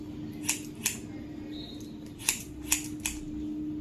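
Hair-cutting scissors snipping through hair: five crisp snips, two in the first second or so and three close together in the second half.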